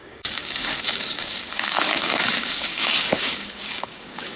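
Rustling and crinkling that starts suddenly, with a few sharp crackling snaps about two seconds in and another a little later.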